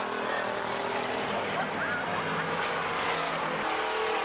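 Stock car engines running at a speedway, loud and steady, with people's voices mixed in. The engine sound changes abruptly a little before the end.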